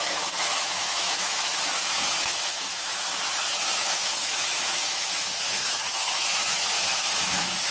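Marinated chicken pieces sizzling in hot oil with fried onions in a pressure cooker pan as they are stirred with a ladle: a steady, dense hiss of the meat searing.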